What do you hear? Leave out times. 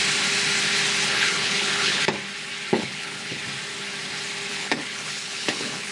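Chicken strips, onion and red bell pepper sizzling in a cast iron skillet while a wooden spatula stirs them, with several light knocks of the spatula against the pan. The sizzle grows louder.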